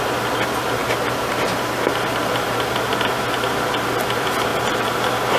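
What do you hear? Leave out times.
A small hand tool handling a tiny part on a cutting mat.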